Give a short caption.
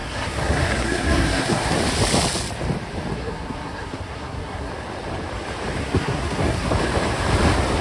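Rough sea waves breaking and crashing against breakwater blocks, rocks and a stone seawall.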